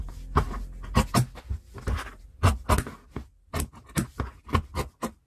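Large tailor's shears cutting through cloth on a cutting mat: a run of sharp snips and clicks, a few a second, as the blades open and close.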